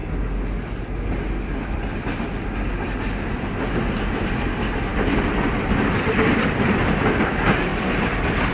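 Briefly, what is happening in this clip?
New CSR Mitsubishi electric multiple-unit cars rolling slowly past, moved by a diesel locomotive: a steady rumble of wheels on rails with frequent short clicks.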